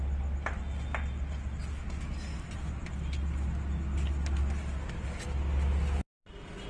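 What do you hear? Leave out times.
Workshop background.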